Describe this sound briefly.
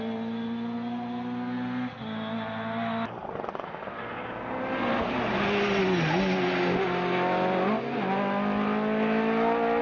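Millington Diamond four-cylinder rally engines revving hard, the pitch climbing and dropping with gear changes and lifts, one car after another with abrupt changes between them.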